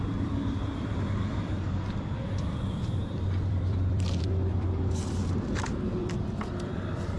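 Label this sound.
vehicle engine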